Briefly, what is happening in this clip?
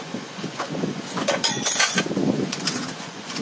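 Small metal tools and chainsaw parts clicking and clinking as they are handled during a repair, irregularly.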